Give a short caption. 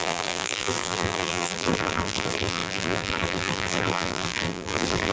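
Clear plastic kit sleeve and printed paper chart crinkling and rustling, with irregular sharp crackles, as the chart is pushed back into the sleeve.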